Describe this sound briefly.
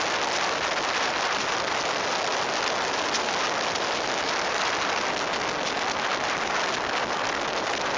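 Steady wind rush and road noise on the camera microphone of a motorcycle riding at road speed, with no clear engine note standing out.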